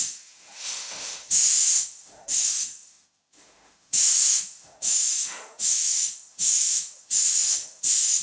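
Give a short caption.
Graco airless spray gun spraying paint in short triggered passes.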